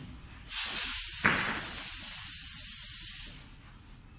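Compressed air hissing from the sanding machine's pneumatic cylinders and valves, in one burst of about three seconds that starts and stops abruptly.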